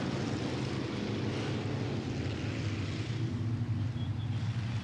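V8 engines of a pack of dirt-track modified race cars running at low speed under caution, a steady low drone.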